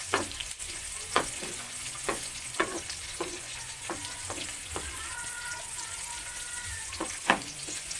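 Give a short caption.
Chillies, shallots, garlic and shrimp paste frying in hot oil in a pan: a steady sizzle.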